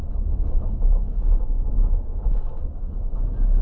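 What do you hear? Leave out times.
A regional coach being driven, heard from inside the cab: a steady low engine and road rumble, with light rattles and clicks scattered through it.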